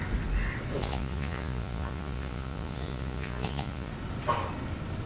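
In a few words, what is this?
computer mouse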